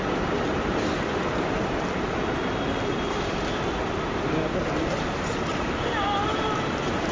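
Steady outdoor traffic and crowd noise: an even hum of vehicles with faint, indistinct voices, one briefly rising out of it about six seconds in.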